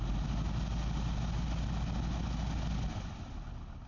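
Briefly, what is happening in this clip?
North American Harvard's nine-cylinder Pratt & Whitney R-1340 Wasp radial engine idling on the ground with the propeller turning, a deep, loud rumble.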